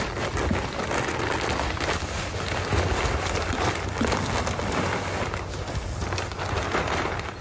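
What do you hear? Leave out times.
Garden soil poured from a plastic bag onto a layer of straw, with the bag crinkling and rustling and the soil sliding out.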